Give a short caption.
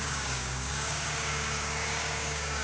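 Diesel engine of a tracked loader running hard as it pushes sand into a berm, its pitch rising and falling with the load, over a steady low hum.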